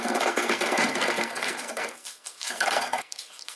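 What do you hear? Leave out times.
Drawknife shaving a wooden axe handle clamped in a vise.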